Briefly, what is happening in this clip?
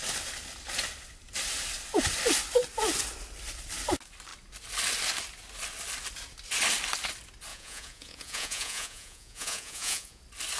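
Dry leaf litter rustling and crunching in repeated bursts under bare footsteps and a stick prodding through the leaves.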